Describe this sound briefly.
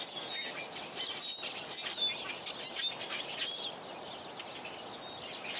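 A flock of small dark songbirds in a bare treetop calling together.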